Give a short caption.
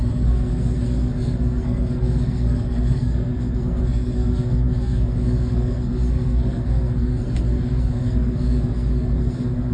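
A steady low engine or motor hum with an even rumble, unchanging throughout.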